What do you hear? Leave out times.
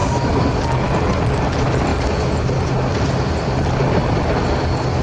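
ATR 72-600's Pratt & Whitney PW127M turboprop engine and propeller heard from inside the cabin beside the engine, a steady drone with a low hum, as the aircraft rolls along the runway.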